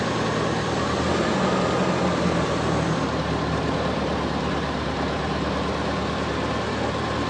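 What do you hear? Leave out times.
Forklift engine running at a steady idle.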